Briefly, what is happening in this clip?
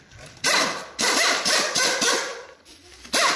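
Pneumatic impact wrench hammering the wheel nuts onto a walking tractor's wheel hub.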